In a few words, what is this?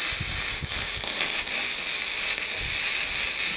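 welding arc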